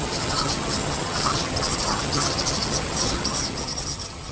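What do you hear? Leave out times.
Dry-erase marker writing on a small whiteboard.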